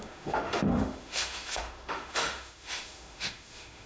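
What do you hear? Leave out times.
Clacks and knocks as a long plastic side-molding strip is handled and positioned against a car's lower door panel.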